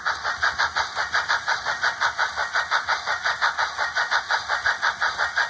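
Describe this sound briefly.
Model steam locomotive sound: rapid, even exhaust chuffs from a DCC sound decoder in a Hornby OO-gauge steam engine, played through its small onboard speaker.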